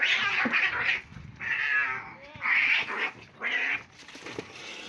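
Two cats fighting, screeching and yowling in four loud, harsh cries over about four seconds, then quieter.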